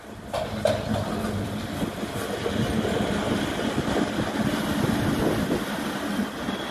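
Museum train led by electric locomotive E 41 001 rolling slowly past, its wheels clicking over the rail joints and points about half a second and a second in, then a steady rumble and rattle of wheels and coaches. A thin, high wheel squeal begins at the very end.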